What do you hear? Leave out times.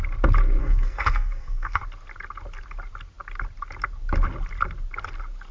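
Paddling a sit-on-top kayak: double-bladed paddle strokes splashing, with water rushing and slapping along the hull over a low rumble.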